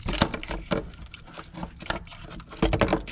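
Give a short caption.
Hand-tool and parts handling in an engine bay: scattered small metal clicks and clinks of a combination wrench on valve-cover bolts.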